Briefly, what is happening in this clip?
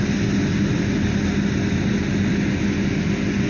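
Electric inflatable blower fan running steadily, a continuous hum with a strong low tone, keeping the bouncy castle inflated.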